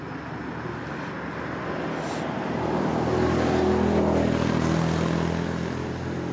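A motor vehicle passing by: its engine hum swells slowly to a peak about three and a half seconds in, then fades away.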